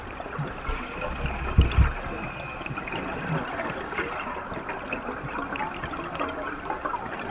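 Underwater recording of a scuba diver's exhaled bubbles from the regulator: a steady bubbling and gurgling. Two low thumps come about one and a half seconds in.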